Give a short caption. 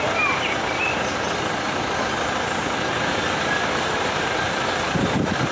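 Level crossing warning bells ringing steadily with the barriers down, joined now and then by short high chirps.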